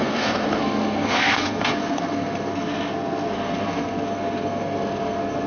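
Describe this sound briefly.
Real Sword Type 97 airsoft rifle firing.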